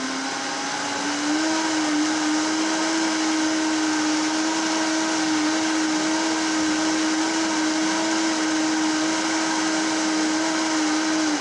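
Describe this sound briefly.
Countertop blender running, blending soaked nuts and water into nut milk.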